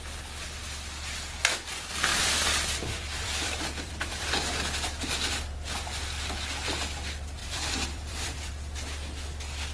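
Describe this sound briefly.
Thin plastic sheeting crinkling and rustling as it is spread and tucked over a truck's engine bay to mask it off before spray-painting, over a steady low hum.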